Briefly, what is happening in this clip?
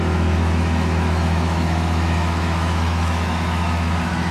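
A rock band's amplified instruments holding a loud, sustained low drone through the concert PA, steady with many held overtones.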